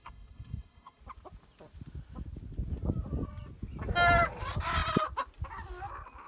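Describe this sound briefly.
Young Leghorn and Wyandotte chickens clucking and calling.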